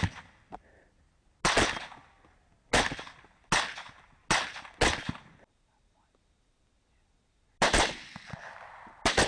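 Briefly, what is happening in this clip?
Rifle fire.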